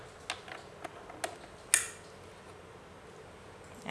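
A few small, sharp plastic clicks and knocks as an ethernet cable's RJ45 plug is pushed into a wireless access point and the plastic unit is handled. The last click, about two seconds in, is the loudest.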